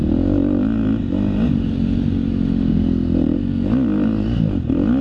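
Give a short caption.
KTM 250 XC-F dirt bike's 250 cc four-stroke single-cylinder engine under hard riding, its pitch rising and falling constantly as the throttle is opened and shut. Short rattles and knocks from the bike over rough ground run through it.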